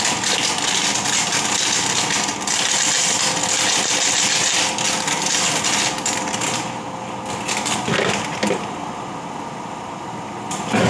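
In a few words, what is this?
seasoning sachet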